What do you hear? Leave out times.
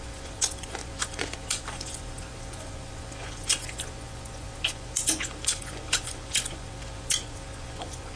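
Close-miked chewing and mouth clicks as pieces of smoked chicken are torn off and eaten, with a steady low hum underneath.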